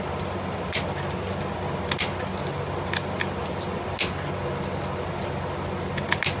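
A few short, sharp clicks a second or two apart, four of them loud, from craft materials being handled at a desk.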